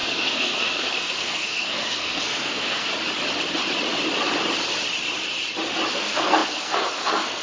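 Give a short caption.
High-pressure washer spray blasting water against a semi truck's body: a loud, steady hiss of spray.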